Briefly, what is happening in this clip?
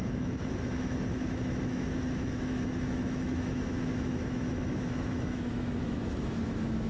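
2019 Honda CB650R inline-four engine running through an Akrapovic titanium exhaust, heard onboard over rushing wind.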